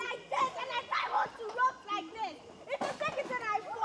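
Children's voices talking and calling out in quick, broken bursts throughout.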